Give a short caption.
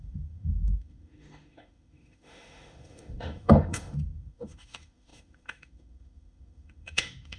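Irregular clicks, taps and light rustles from a plastic makeup powder compact being handled close to the microphone, long acrylic nails clicking against its case.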